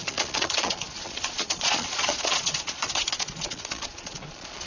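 Hurricane eyewall wind and driving rain, full of irregular sharp cracks and rattles of rain and debris striking, over a low rumble.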